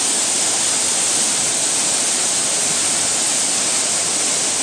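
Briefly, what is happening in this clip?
Steady, loud rush of the Minoo Falls waterfall, water pouring down a rock face and splashing into the pool below, even and unbroken throughout.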